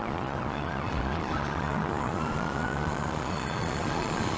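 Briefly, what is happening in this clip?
Steady background rumble of town traffic and wind.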